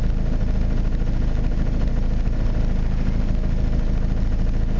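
Škoda Felicia engine idling steadily, heard from inside the car's cabin.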